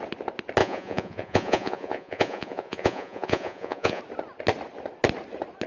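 Category 2 consumer firework module firing its shots in a rapid, uneven series of sharp bangs, two or three a second, each shot bursting into stars.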